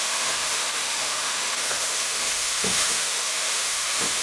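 Small insect pupae and chopped green chillies sizzling in a hot wok, stirred with a spatula, with a few soft knocks of the spatula against the pan.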